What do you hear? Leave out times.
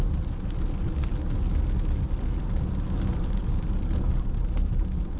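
Heavy rain hitting a moving car's roof and windshield, heard inside the cabin as a dense patter over a steady low rumble of road and engine noise.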